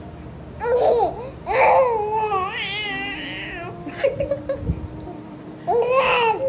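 A baby cooing and laughing in three bursts of high, wavering squeals, the longest starting about one and a half seconds in, while a woman laughs softly along.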